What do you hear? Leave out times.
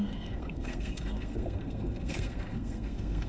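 Mouth sounds of burrito being chewed, with a few sharp smacking clicks, over a steady low rumble inside a car cabin.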